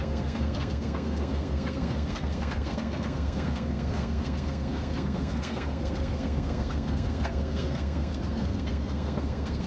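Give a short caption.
Potato receiving hopper and conveyors running, a steady mechanical hum with potatoes knocking and tumbling.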